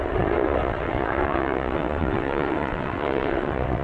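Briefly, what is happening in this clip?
Airbus A321 jet engines at takeoff thrust as the airliner lifts off and climbs out.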